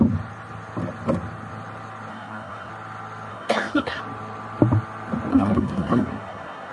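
A man coughing around three and a half seconds in, among several short knocks and thumps of fishing gear being handled in a small boat; a steady low hum runs underneath.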